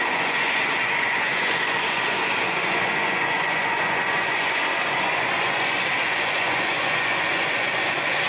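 F-22 Raptor's twin Pratt & Whitney F119 turbofans running at taxi power as the jet rolls out of a hangar: a loud, steady jet rush with a high whine that eases slightly lower toward the end.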